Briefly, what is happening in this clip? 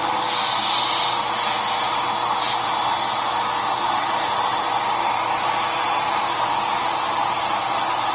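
Wagner Home Decor electric paint sprayer running steadily while spraying paint: a steady motor drone with a rush of air.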